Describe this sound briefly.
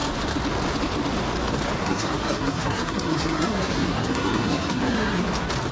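Wooden roller coaster train running at speed along its wooden track, a loud, steady rumble and clatter of the wheels on the rails heard from the front car.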